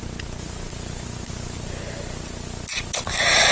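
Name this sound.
room tone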